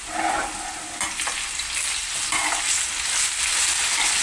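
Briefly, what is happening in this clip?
Diced potatoes frying in oil in a pan.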